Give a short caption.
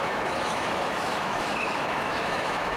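Steady city street noise of passing traffic, an even hum with no single vehicle standing out, and a few faint high chirps over it.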